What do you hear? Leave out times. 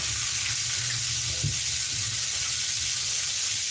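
Broccoli and potatoes sizzling in a stainless steel skillet: a steady soft hiss of frying, with scattered knocks and scrapes of a wooden spatula against the pan.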